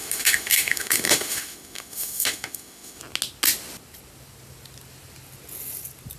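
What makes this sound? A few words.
plastic container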